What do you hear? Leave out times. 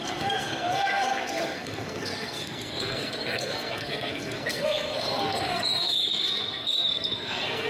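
Basketball being dribbled on a hardwood gym floor during a game, with a few short high squeaks and indistinct shouts and chatter from players and spectators echoing in the large hall.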